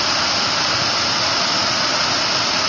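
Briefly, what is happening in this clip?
Steady rush of a tiered cascade waterfall spilling over rock ledges, with a steady high hiss.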